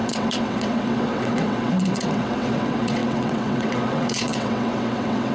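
Budgerigar bathing in a shallow dish of water: a few faint, sharp splashes and clicks, the loudest cluster about four and a half seconds in.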